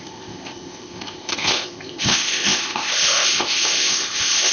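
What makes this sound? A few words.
napkin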